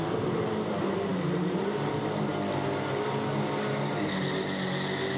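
Isuzu D-Max turbo-diesel drag truck doing a burnout: the engine is held at high revs while the rear tyres spin and smoke. A high, steady whine joins in about four seconds in.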